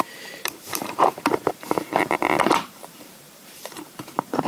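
Handling noise: scattered small clicks, taps and rustles, with a cluster of rustling and the loudest click about two and a half seconds in.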